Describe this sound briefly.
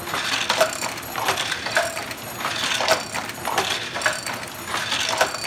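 Wooden handloom in steady use.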